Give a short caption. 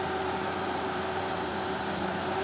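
Halla HE 130W wheeled excavator's diesel engine running steadily under hydraulic load as it digs and loads soil. A few knocks and clatters come from the bucket working the dirt.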